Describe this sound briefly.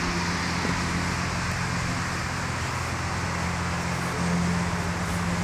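A steady low motor hum with a constant rushing noise over it, unchanging throughout.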